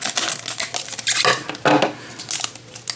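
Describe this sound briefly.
A foil Pokémon card booster pack wrapper being torn open and crumpled by hand.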